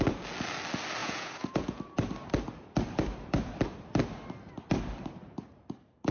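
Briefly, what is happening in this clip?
Consumer aerial fireworks firing in rapid succession from the ground: a steady run of sharp launch thumps and overhead bangs with crackle.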